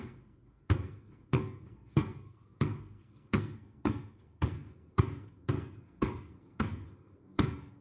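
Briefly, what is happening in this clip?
Basketball dribbled on a ceramic-tiled floor while moving about.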